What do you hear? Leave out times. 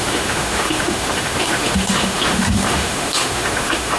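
Close-up eating sounds of spicy cold mixed noodles and boneless fried chicken: many small wet chewing smacks and chopstick clicks on plates.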